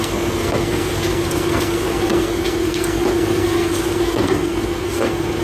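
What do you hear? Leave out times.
Hose-fed jet wash foam brush scrubbing a van's side panels, over a steady machine hum, with frequent short, sharp knocks.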